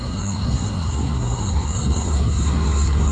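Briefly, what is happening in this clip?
Low steady rumble of a car driving along a road.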